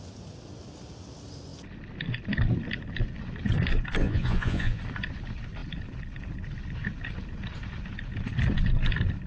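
Steady quiet forest ambience for about two seconds, then a bicycle riding a leaf-covered forest trail, recorded from the bike: rolling tyre noise with irregular rattles, clicks and thuds as it goes over bumps, and loud low thumps around two and a half, three and a half to four and a half, and eight and a half seconds in.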